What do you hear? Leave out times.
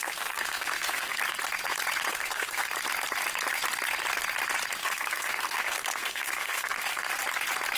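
Audience applauding steadily and without a break: many hands clapping at once.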